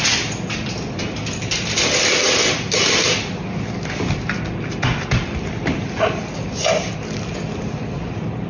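Gloved hands pressing and patting out a round of oiled dough on a stone countertop: a few soft swishing slaps in the first few seconds, the longest a little after two seconds in, then several short light taps.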